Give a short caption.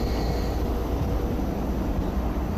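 A two-car MTR Light Rail train rumbles past over the junction's pointwork and curves.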